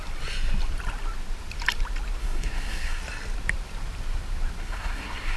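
Lake water sloshing and lapping around a camera held right at the surface, with scattered small splashes and drips and a steady low rumble underneath.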